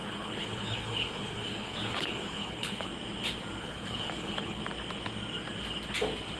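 Steady high-pitched insect chirring over a low hum, with a few faint clicks.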